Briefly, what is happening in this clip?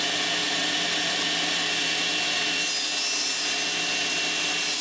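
Table saw running steadily while its blade cuts through a sheet of plywood pushed along on the sliding table.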